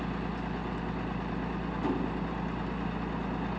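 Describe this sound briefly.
Diesel engine of a 1986 Peterbilt 310 Amrep Octo front-load garbage truck running steadily while its hydraulic arms lift a dumpster over the cab.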